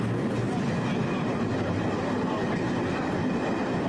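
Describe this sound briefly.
Train running at speed, heard from on board a passenger coach of an 071 class diesel-hauled train: a loud, steady rumble of wheels on the rails.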